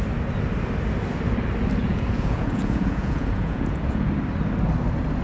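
Steady low outdoor rumble with a faint hiss above it, unchanging throughout.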